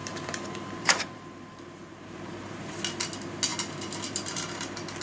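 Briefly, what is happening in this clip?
Plastic packaging being handled and opened: scattered crinkles and clicks.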